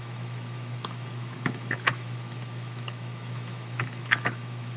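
About eight light, irregularly spaced clicks from a computer mouse and keyboard keys, over a steady low hum.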